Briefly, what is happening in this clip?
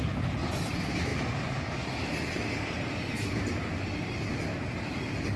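Double-stack container freight train passing close by: a steady, loud rumble of well-car wheels running on the rails, with occasional sharp clicks.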